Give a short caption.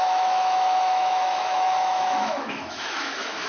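Handheld hair dryer switched on: its motor winds up into a steady high whine over a rush of air.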